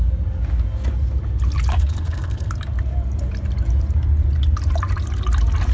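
Water splashing and dripping in a fish tub as a hand dips into and stirs the water, in two bursts of small splashes over a steady low rumble.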